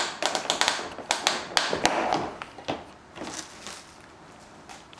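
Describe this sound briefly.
Clear plastic packaging and bubble wrap crinkling and crackling as they are handled and lifted off a foam packing tray, a run of irregular sharp crackles and rustles.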